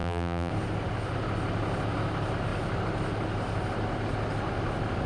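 Fire engine's diesel engine idling: a steady, even low drone.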